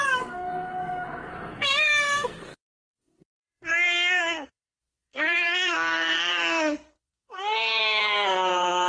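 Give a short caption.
Ginger-and-white domestic cat meowing over and over, calling.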